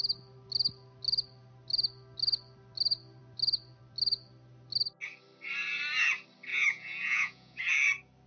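Grasshopper chirping: about ten short, evenly spaced chirps, roughly two a second. From about five seconds in, a macaque monkey calls, four calls close together and one more after a short pause.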